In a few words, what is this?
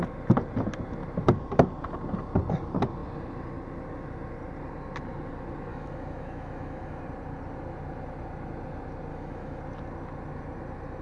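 kayak gear handling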